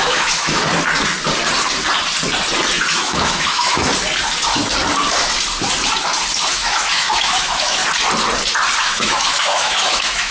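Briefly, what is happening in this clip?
Water trickling and splashing in an old mine tunnel, mixed with many small clicks and knocks of footsteps on the wet rock and gravel floor.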